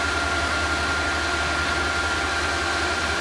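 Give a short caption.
Small induction heater running steadily as it heats a graphite crucible of bronze: an even whirring hiss with a steady high whine and a low hum underneath.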